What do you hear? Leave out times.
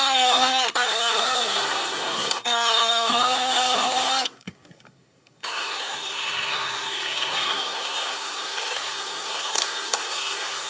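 Small electric drill with a twist bit boring holes in a plastic toy-train part: a motor whine whose pitch sags and recovers as the bit bites.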